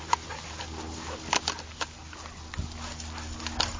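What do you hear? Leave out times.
A pack of dogs trotting through grass.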